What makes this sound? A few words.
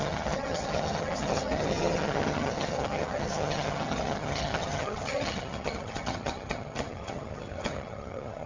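car engine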